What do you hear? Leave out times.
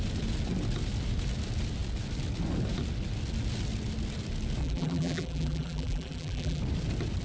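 Heavy rain pelting a moving car, with a steady low rumble of road and engine noise beneath and a dense scatter of sharp drop taps.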